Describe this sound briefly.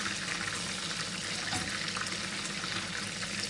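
Cheddar cheese sticks in spring roll wrappers deep-frying in hot oil in a pan: a steady sizzle dotted with small crackles and pops as the oil spatters, with cheese leaking from the wrappers into the oil.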